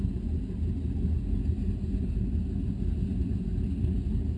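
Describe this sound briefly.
Twin MerCruiser HP500 V8 engines of a Fountain 35 Lightning powerboat idling as the boat creeps along, a steady low rumble.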